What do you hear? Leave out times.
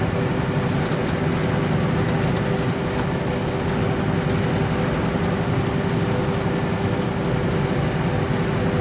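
Nissan Diesel Space Arrow RA coach's inline-six turbodiesel running steadily at cruising speed, heard inside the cabin with tyre and road noise, under a high turbocharger whistle that wavers gently up and down.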